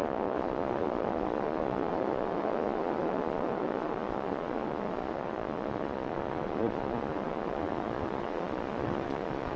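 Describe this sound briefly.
Mountain stream water rushing steadily, heard close up from the water's surface.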